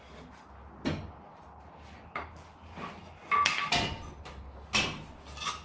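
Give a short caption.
Jet ski hull being shoved and slid along a wooden carrier's boards.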